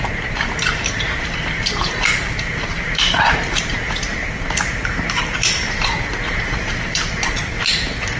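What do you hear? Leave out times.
Close-miked wet chewing and lip smacking of raw salmon sashimi.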